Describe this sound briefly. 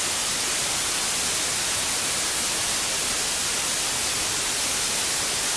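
Steady white noise hiss, even and unchanging.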